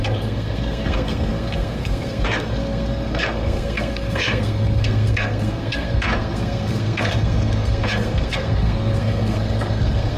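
Bacon and smash burger patties sizzling steadily on a Blackstone steel flat-top griddle. Metal tongs click and scrape against the griddle about once a second as the bacon strips are turned.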